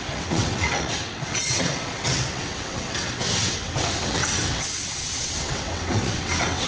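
MSP-1-1 automatic screen printing machine for saw blades running, with repeated short hisses every second or two over a steady low machine hum.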